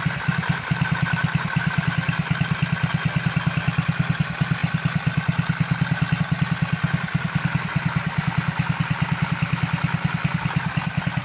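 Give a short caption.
100cc Cub-type horizontal single-cylinder four-stroke engine, fitted in a BMX-style bicycle frame, idling steadily with an even pulsing beat.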